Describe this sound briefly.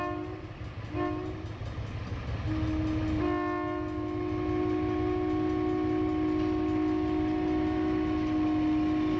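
Loaded freight cars of a wood-chip train rolling steadily past a grade crossing. After a break, a diesel locomotive's chime horn sounds three short blasts.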